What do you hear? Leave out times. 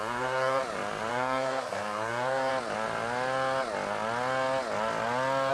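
Stihl MS 381 two-stroke chainsaw cutting through a squared timber beam at high revs.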